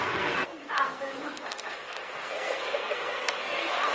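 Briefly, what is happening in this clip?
Engineless gravity racing karts rolling fast downhill on tarmac. Two passes of tyre and wheel noise swell and fade.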